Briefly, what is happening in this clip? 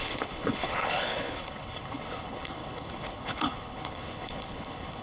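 Raw mushrooms being cut with a knife held in the hand.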